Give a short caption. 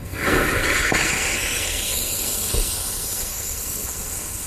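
An Xplode cube firecracker with 5.5 g of net explosive mass being set off. A few small clicks come first.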